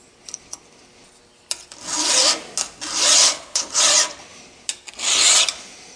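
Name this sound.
file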